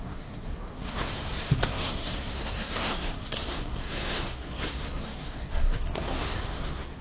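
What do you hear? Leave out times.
A thin plastic carrier bag and the paper wrapper of a takeaway food parcel crinkling and rustling in irregular bursts as they are pulled open and unfolded by hand.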